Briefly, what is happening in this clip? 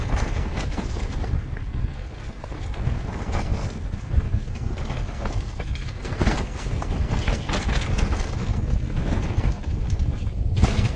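Mountain bike running fast down a rough dirt trail, heard on a chest-mounted action camera: a constant heavy wind rumble on the microphone, with many knocks and rattles as the bike jolts over the ground.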